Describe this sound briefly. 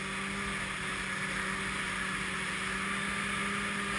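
Snowmobile engine running steadily at cruising speed, with wind noise over the camera.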